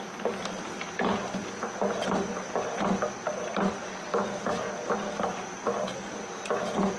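Wooden spatula stirring thick kheer in an aluminium pot: irregular wet squelches and knocks against the pot, about two or three a second.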